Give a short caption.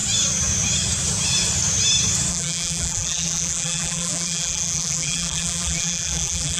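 Tropical forest ambience.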